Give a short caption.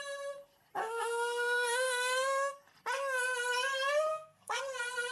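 An elderly Shih Tzu whining and crying with a plush toy in its mouth, about nine high, drawn-out cries.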